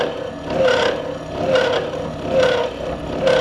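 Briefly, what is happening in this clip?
Milling cutter on a Bridgeport mill cutting a gear tooth into a blank held on a dividing head.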